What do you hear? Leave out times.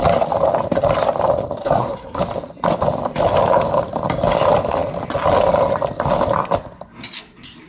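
Metal spoon stirring whole crabapples in a stainless steel bowl: the fruit tumbles and knocks against the ringing bowl with a steady clatter.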